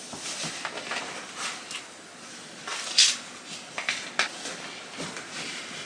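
Rustling of a heavy cotton sweatshirt being pulled on over the head and tugged into place, in a string of short, faint brushes of fabric, the loudest about three seconds in.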